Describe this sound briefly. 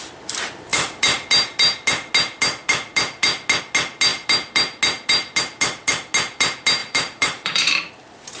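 Hammer blows on hot steel over an anvil, drawing down a knife point.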